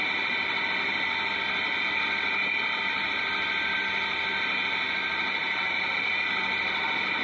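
Massey Ferguson 7616 Dyna-6 tractor and Claas Variant 480 RC round baler running steadily while baling: an even mechanical drone with several steady whining tones over it.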